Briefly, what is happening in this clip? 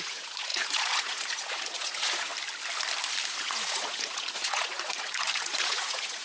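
Water splashing and trickling as people wade through shallow river water and work a fishing net among bankside plants, with many small splashes one after another.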